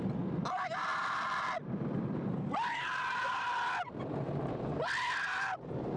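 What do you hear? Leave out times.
Four long, high screams inside a car going through an automatic car wash, over the car wash's steady rumble and hiss.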